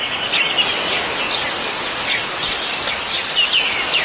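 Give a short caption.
Wind chimes tinkling over a soft background.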